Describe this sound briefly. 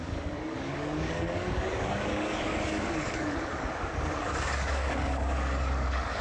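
A car driving past with its engine running.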